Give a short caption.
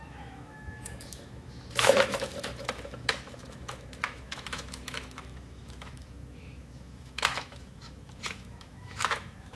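Irregular plastic clicks, taps and knocks as the parts of a toy Groza gel-ball blaster are handled and fitted together: the battery going into its compartment and the scope being seated on the rail.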